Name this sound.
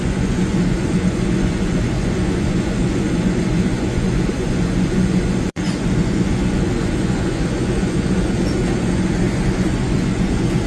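kitchen machinery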